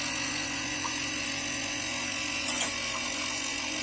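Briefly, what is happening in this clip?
Scattered clicks and knocks as coffee capsules and the machine are handled.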